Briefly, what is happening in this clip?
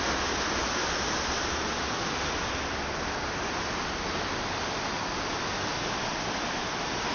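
A river in flood: fast, swollen water rushing and churning through its channel, a steady, loud rush of water.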